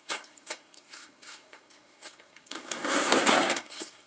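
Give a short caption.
Handling noises: scattered light clicks and taps.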